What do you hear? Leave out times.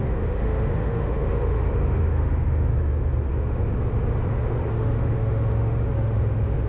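Wind rumbling on the microphone of a moving bicycle, with road traffic running past.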